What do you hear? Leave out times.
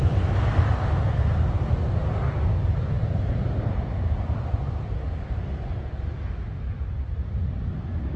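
Boeing 737-800 jet engines running as the airliner taxis past.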